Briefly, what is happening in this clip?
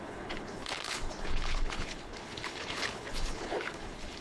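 Clear plastic wrapping crinkling and rustling in irregular bursts as it is peeled off a new stretched canvas.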